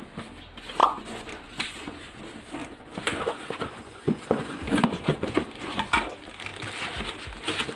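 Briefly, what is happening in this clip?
Plastic bag crinkling and rustling as it is handled and pulled open, with cardboard and foam packing scuffing and scattered small knocks.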